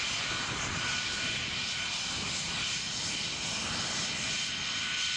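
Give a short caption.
An English Electric Lightning's twin Rolls-Royce Avon turbojets run loud and steady as the jet taxies out, with a high whine throughout.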